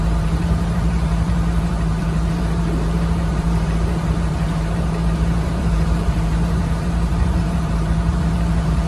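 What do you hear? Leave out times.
Passenger launch boat's engine running steadily while the boat cruises, an even drone that holds the same pitch and level throughout.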